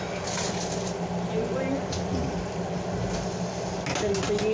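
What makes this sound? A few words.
tap water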